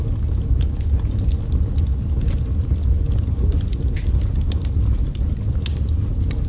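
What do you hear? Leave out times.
Birchwood logs burning in a fireplace: a steady low rush of flame with many sharp, irregular crackles and pops.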